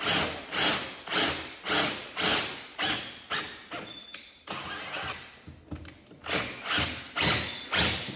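DeWalt cordless drill driving a 20mm Bosch spade bit through the wall in repeated short surges, about two a second, easing off briefly partway through and then going in slower, longer pushes. The bit is boring into a timber batten behind the wall.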